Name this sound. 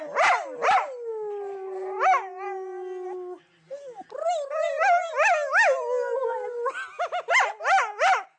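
dog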